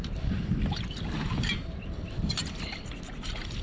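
Wind noise on the microphone, with a few short clinks and knocks from metal dishes being handled.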